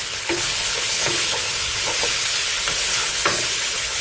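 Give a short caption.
Diced vegetables and tomato paste sizzling in oil in a cast-iron Dutch oven over charcoal, while a wooden spatula stirs them and knocks against the pot.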